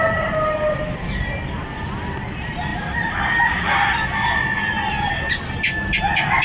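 Fowl calling in the background, one crow right at the start and another about three seconds in. Near the end comes a fast run of about eight sharp clicks, about four a second.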